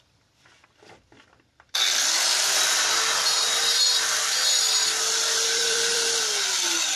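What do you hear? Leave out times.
Electric angle grinder: a grinding noise fading out.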